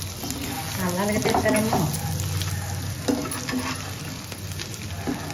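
Masala-coated boiled eggs sizzling in hot oil in a pan while a steel spoon stirs and turns them, with scrapes and clicks of the spoon against the pan. A short pitched sound comes between about a half and one and a half seconds in.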